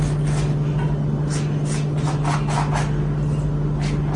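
Silicone pastry brush spreading melted butter over rolled dough: faint, soft swishing strokes, a few a second and irregular.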